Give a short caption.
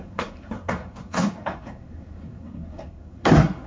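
A flat's front door being opened and shut: a quick run of clicks and knocks from the latch and door.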